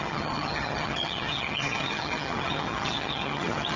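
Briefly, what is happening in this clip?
Small birds chirping in short, scattered calls over a steady outdoor background hum.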